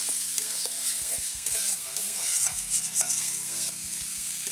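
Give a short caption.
Potatoes frying in oil in a metal wok (kadai): a steady sizzle with the scrape and clatter of a spatula stirring.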